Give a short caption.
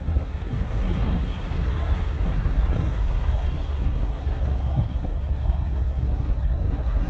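Dacia Duster driving: a steady low engine and road rumble with wind noise on the microphone.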